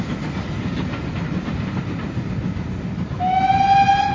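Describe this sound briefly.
GWR Small Prairie 2-6-2 tank locomotive No. 4555 working a train past, its chimney exhaust beating over the rumble and clatter of the coaches on the rails.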